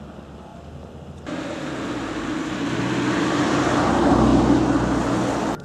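A road vehicle passing, a broad tyre-and-engine rush that cuts in about one and a half seconds in, swells to its loudest past the middle and cuts off abruptly near the end. Before it there is only a faint outdoor hiss.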